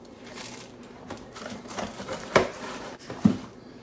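Food packaging rustling and crinkling as it is handled, with two sharp knocks about a second apart in the second half.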